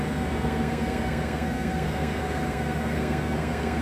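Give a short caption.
Jet airliner cabin noise heard from a window seat while taxiing with the engines at idle: a steady low rumble with a thin steady whine over it.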